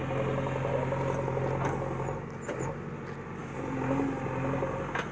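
JCB 3DX backhoe loader's diesel engine running steadily while the backhoe digs, louder for the first half and easing off partway through, with a few faint clicks.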